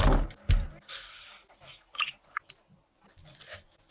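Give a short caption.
Knife chopping through steamed taro onto a cutting board, giving a few dull thumps.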